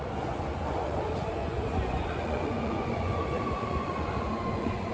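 Osaka Metro Sakaisuji Line train coming into the underground station, a steady rumble of wheels on the rails. A faint whine drifts slightly lower in pitch around the middle.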